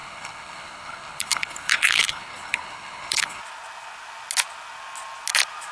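Small sharp clicks of skateboard bearings and their parts handled by hand on a tabletop, scattered through near silence, with a quick run of clicks about two seconds in.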